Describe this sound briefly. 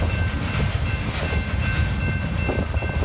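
BNSF freight train of pipe-loaded flatcars rolling past a grade crossing.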